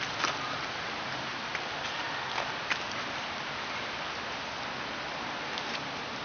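Steady outdoor hiss with a thin, constant high-pitched tone, and a few faint clicks and rustles in the first three seconds as monkeys move about on dry leaf litter.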